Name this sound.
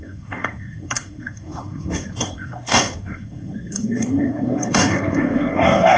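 rooster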